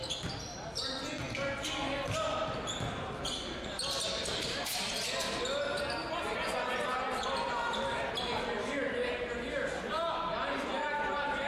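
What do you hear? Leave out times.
A basketball bouncing and dribbled on a hardwood gym floor, in repeated short knocks, with players' and spectators' voices in a large gym.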